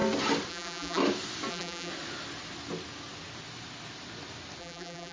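Carrot halwa sizzling in ghee in a steel pot at its final roasting stage, the water cooked off and the ghee separating. One knock of the wooden spatula about half a second in, then the sizzle fades slowly.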